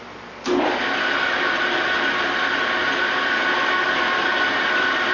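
Victor metal lathe switched on about half a second in, its spindle and collet chuck spinning up and then running steadily with a constant hum and whine.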